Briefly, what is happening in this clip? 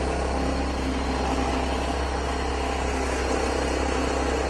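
Power cut-off saw running and cutting concrete paving stones along the marked border.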